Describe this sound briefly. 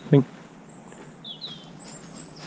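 Small songbirds singing and calling in woodland.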